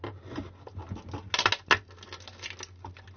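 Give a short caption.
Plastic e-bike battery case being pried apart: irregular clicks, knocks and scrapes of a plastic pry tool and a screwdriver against the case and the glued-in cell pack.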